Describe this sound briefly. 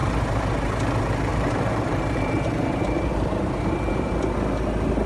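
Eurocopter EC135 helicopter's turbine engines and rotor heard from inside the cabin in flight: a steady low drone with a thin, constant high whine over it.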